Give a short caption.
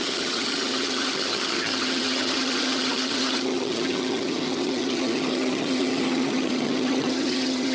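Tap water spraying onto raw shrimp in a plastic basket in a sink, a steady rushing, over a constant low mechanical hum.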